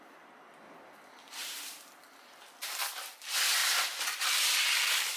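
Dry leaves and twigs rustling and crunching as they are gathered up by hand and dropped onto a heap. It starts softly, then from about three seconds in comes in loud, irregular bursts.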